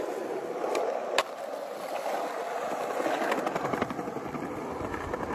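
Skateboard wheels rolling over stone paving tiles, a steady rolling noise. A sharp clack comes a little under one and a half seconds in, with a few lighter clicks.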